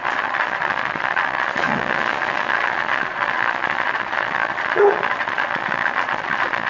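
Steady rushing of water on the pool. About a third of the way in comes a low splash as a child goes into the pool, and near three-quarters through a short yelp.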